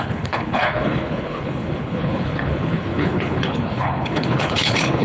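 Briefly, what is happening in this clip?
Metal hand tools (locking pliers and a pipe wrench) clicking and clinking against brass and plastic pipe fittings while a pipe union is being loosened.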